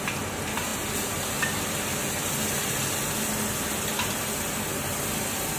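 Chicken masala sizzling in a metal kadai as beaten yogurt is poured in and stirred with a steel ladle: a steady frying hiss with a few light clicks of the ladle against the pan.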